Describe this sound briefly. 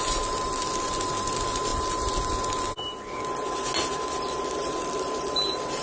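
A thin crepe sizzling in a hot non-stick frying pan as it is lifted, flipped with a spatula and slid out.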